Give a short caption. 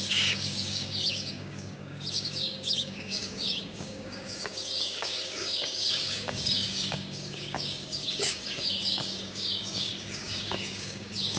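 Small birds chirping over and over, many short high chirps overlapping, with faint clicks of footsteps on stone steps.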